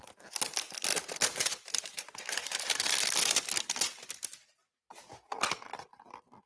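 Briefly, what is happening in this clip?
Cardboard trading-card hanger boxes being cut and torn open by hand.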